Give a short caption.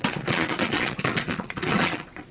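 Cat eating dry kibble from a dish right at the microphone.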